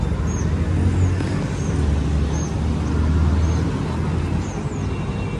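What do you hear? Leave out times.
Street traffic.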